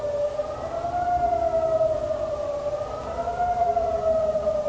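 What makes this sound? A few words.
siren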